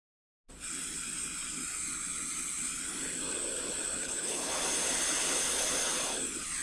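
A steady hiss, likely from rework tools at the burnt resistor pads on a circuit board, starting about half a second in and cutting off abruptly near the end.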